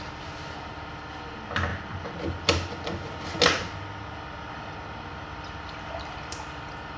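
Three sharp plastic clicks and knocks, about a second apart, as the spray gun's gravity-feed paint cup is opened and handled, over a steady machine hum.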